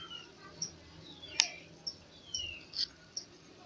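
A few faint, sharp clicks, the loudest about one and a half seconds in and another near three seconds, with faint short falling chirps in the background.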